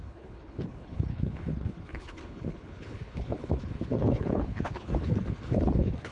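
Wind buffeting the microphone in irregular low rumbling gusts, growing stronger in the second half.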